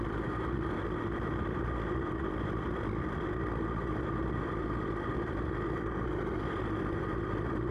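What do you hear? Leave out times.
Homemade bucket melting furnace running steadily for an aluminum melt, a loud, even, unbroken rushing hum of its burner and air blast.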